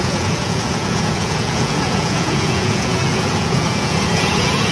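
Steady, loud din of a pachinko parlour, with the machines and their steel balls blending into one constant noise.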